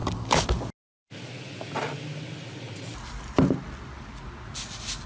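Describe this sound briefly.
Hands kneading and squeezing soft, airy blue slime, which crackles and pops in sharp, irregular clicks as trapped air bubbles burst.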